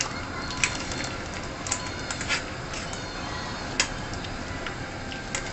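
Metal spoon clicking and scraping against a wire-mesh strainer as tamarind pulp is pressed through it into a pot of soup: faint, with a few scattered sharp clicks.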